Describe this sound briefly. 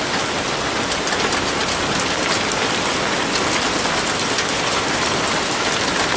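Steady rain falling, an even hiss with scattered individual drop taps.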